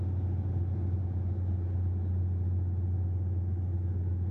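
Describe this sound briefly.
Steady low drone of a patrol ship's engines and machinery, felt on deck as it runs slowly into harbour.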